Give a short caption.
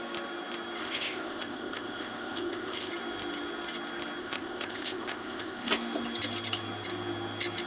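Light metallic clicks and taps as a thin stainless-steel part is handled on a steel welding table, over a steady workshop hum.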